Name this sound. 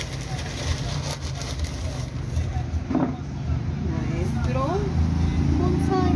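vehicle engine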